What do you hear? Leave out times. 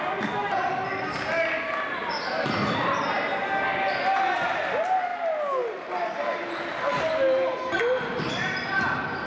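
Basketball game sound on a hardwood gym floor: the ball bouncing and sneakers squeaking in short glides, with voices calling out across the hall.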